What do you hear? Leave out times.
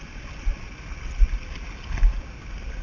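Muddy water sloshing around a person wading and crawling through a chest-deep pool, heard as a low, uneven rumble through a GoPro's waterproof housing.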